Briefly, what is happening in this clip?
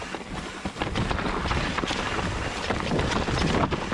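Mountain bike riding down a rocky, leaf-covered dirt trail, heard from a handlebar-mounted camera: wind buffeting the microphone, tyres crunching over stones and leaves, and the bike rattling over bumps.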